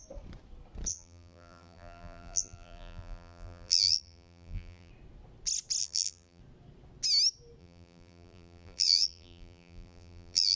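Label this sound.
sunbird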